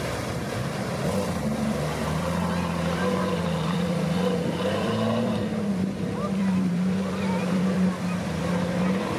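Jeep Wrangler engine running under load off-road, its pitch rising and falling as it drives.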